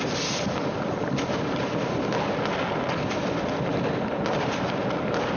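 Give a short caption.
Fireworks: a continuous barrage of overlapping bangs and crackling from many rockets and firecrackers going off at once, with no pauses.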